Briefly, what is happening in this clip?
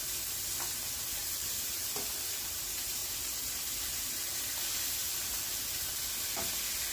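Steady sizzle of pork chops frying in a stainless steel pan, with a few sharp metal clinks of a ladle against a stainless pot as green asparagus is lifted out of the boiling water.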